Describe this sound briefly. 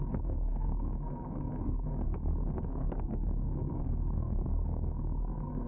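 Steady rumble of wind and tyre noise from a moving bicycle, picked up by a camera riding along on it, with a few brief knocks from bumps in the road.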